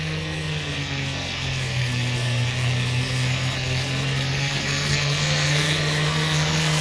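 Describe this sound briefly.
Modified Ford farm tractor's diesel engine running flat out under load as it pulls a weight-transfer sled.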